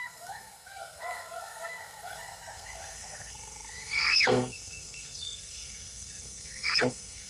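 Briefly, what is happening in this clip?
Outdoor nature ambience.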